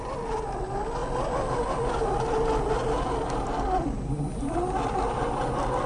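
Electric drive motor and gearbox of an RC crawler on a Boomracing Defender 110 chassis, giving a faint whine as it drives slowly over dirt. The pitch wavers with the throttle, dips past the middle and rises again.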